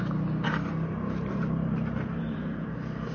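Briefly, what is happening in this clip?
A person drinking soup from a cup-noodle cup and eating the noodles: scattered sips, slurps, swallows and small clicks, over a steady low hum.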